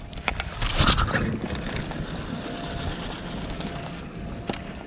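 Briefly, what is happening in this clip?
Outdoor background on a small fishing boat.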